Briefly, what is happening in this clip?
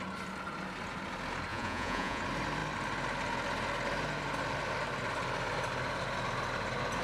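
Cummins 6CTA8.3 turbocharged inline-six diesel of a 1990 BMY M939A2 5-ton 6x6 army truck running as the truck drives past, its pitch slowly rising and falling.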